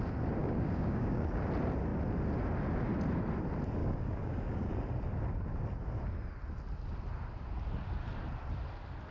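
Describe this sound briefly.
Strong wind buffeting an action camera's microphone, a steady low rumble, over water churning where the spillway current meets the bay.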